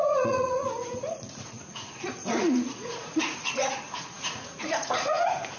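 Small dog whining while it plays, one long note rising then falling near the start, followed by several short yips and whimpers.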